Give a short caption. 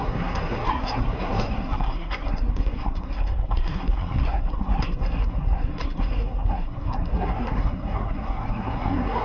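Steady road and engine noise inside a car's cabin as it drives in traffic and picks up speed.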